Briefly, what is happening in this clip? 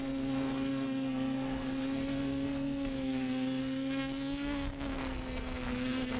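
TBS Discovery Pro quadcopter's motors and propellers buzzing steadily in flight, heard from its on-board camera.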